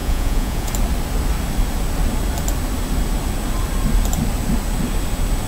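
A few faint computer mouse clicks over low room noise, with a sharper click near the end.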